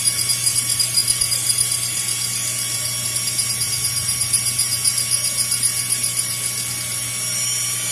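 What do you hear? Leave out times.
xTool D1 Pro 40 W diode laser engraver at work over the steady hum of its exhaust fan and air assist.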